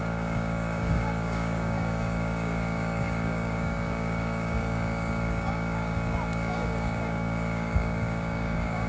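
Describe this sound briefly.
Small portable air compressor running steadily, a constant motor-and-pump hum.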